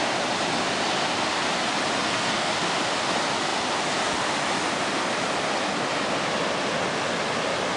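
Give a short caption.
Heavy ocean surf breaking and churning, a loud, steady rush of white water with no let-up.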